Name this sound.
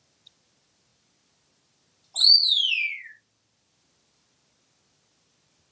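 parrot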